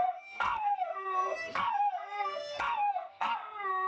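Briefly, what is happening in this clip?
Small white dog howling along to a harmonica.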